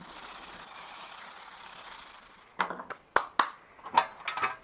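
100-grit sandpaper rubbed by hand over hardened steel-epoxy filler on a car's steel trunk lid: a steady, scratchy rasp for about two and a half seconds. Then a run of sharp clicks and knocks as a metal locker is handled.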